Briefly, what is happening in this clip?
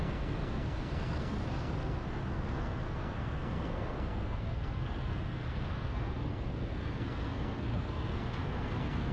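Steady road traffic noise.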